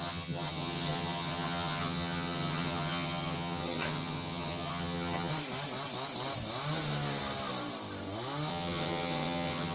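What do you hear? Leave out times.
Chainsaw running at high revs.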